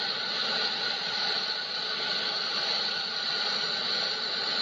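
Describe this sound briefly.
Gas brazing torch flame hissing steadily as it heats a copper tube joint on a steel condenser for brazing with bronze rod.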